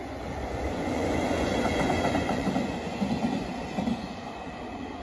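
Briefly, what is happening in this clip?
JR Freight EF65 electric locomotive hauling an engineering train of flat wagons past, its wheels clattering over the rail joints.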